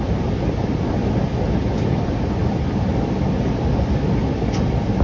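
Artillery Sidewinder X4 Pro 3D printer running a print, giving a steady low rumbling noise with a few faint clicks.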